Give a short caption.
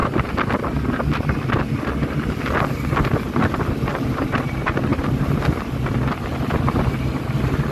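RIB speedboat's engine running steadily at speed under heavy wind buffeting on the microphone, with frequent short gusts and knocks throughout.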